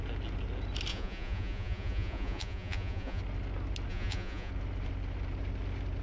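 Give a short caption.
A boat's engine running steadily, a loud low drone heard on board, with a few scattered sharp clicks.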